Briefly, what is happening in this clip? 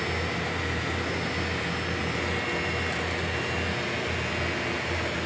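Steady low machinery hum with a faint high whine over it, unchanging throughout.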